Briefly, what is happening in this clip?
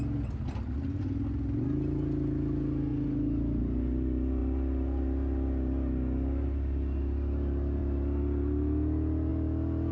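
An off-road vehicle's engine running while being driven, its revs rising and falling with the throttle.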